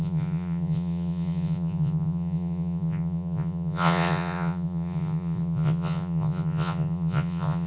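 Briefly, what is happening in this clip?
A steady low hum, with scattered small clicks and crackles from a soft plastic squeeze tube being pressed and kneaded to force out the last of its liquid.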